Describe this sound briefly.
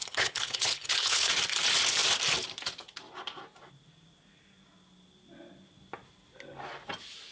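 A knife blade pries apart the glued seam of a black plastic power-adapter case, giving a run of sharp, irregular cracks and clicks.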